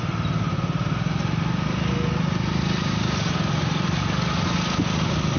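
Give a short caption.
Motorcycle engine running steadily under way, heard from the rider's seat with road noise.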